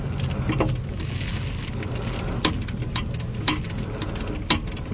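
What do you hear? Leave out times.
Ratchet wrench clicking in quick, uneven runs as a bolt is turned by hand.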